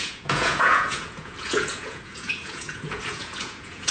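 Water splashing and sloshing in a pot as an Acanthus root ball is dunked and swished about to wash the compost off its roots, with the largest splash about a second in and smaller ones after it.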